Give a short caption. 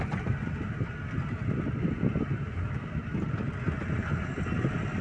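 Car driving at low speed, heard from inside the cabin: a steady engine and road rumble, with a few faint clicks or rattles.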